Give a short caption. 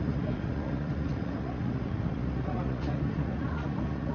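Steady low rumble of the cabin ventilation in a parked Airbus A350-900 airliner, with indistinct voices in the background.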